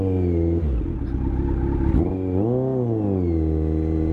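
Kawasaki Z900 inline-four motorcycle engine under way, its revs falling away about a second in, then rising in a short swell and dropping back again.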